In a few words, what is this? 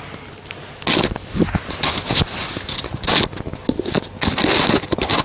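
ice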